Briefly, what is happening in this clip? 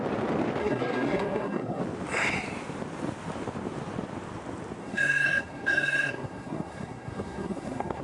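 Wind rushing over the microphone in flight, swelling and easing, with a paragliding variometer giving short, steady-pitched beeps.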